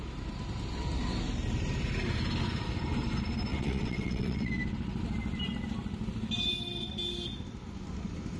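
A motorcycle engine passing close, growing louder to a peak about halfway and then fading, with two short horn toots about six and a half seconds in.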